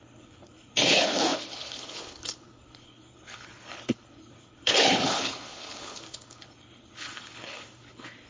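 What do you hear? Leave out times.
Handfuls of dry, red-coated soybean seed being scooped from a plastic basin with a plastic scoop and poured out in heaps onto a drying mat, each pour a short rush of spilling beans.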